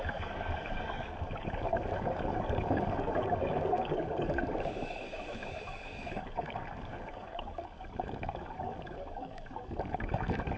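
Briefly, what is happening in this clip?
Underwater recording of a scuba dive: a steady rushing of moving water around the camera.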